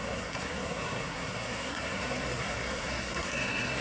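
A bus engine running steadily as the bus drives slowly through floodwater, heard as a continuous low rumble. Over it come three faint clicks and a short high beep near the end.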